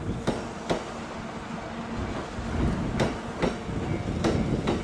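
Wheels of a slow-moving Kintetsu limited express train clicking over rail joints. There are three pairs of sharp clicks, each pair about half a second apart, over a low rumble.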